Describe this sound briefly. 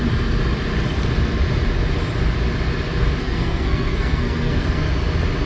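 Steady outdoor background rumble and hiss, even throughout, with no distinct events.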